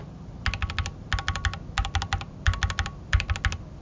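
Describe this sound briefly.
Mechanical keyboard being typed on.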